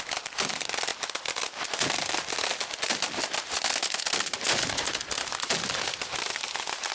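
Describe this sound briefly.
Batteria alla bolognese fireworks barrage: a dense, unbroken run of shell bursts and firecracker bangs in rapid succession.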